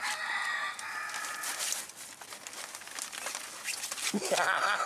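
Dobermann puppies vocalising as they play: a drawn-out whine in the first couple of seconds, then a quick, louder string of yaps near the end, with rustling from a fabric play tunnel.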